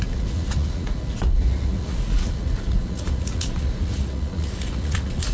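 Small handling sounds at a desk: scattered light ticks and one sharper knock about one and a half seconds in, over a low hum.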